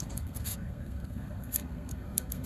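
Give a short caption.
Metal scissors snipping around a coin through several layers of folded aluminium foil: a run of faint, short, crisp snips and crinkles.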